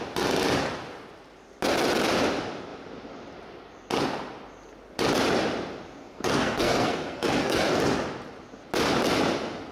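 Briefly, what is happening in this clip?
Bright Star Pandora's Box 96-shot 1.3G barrage cake firing its shots.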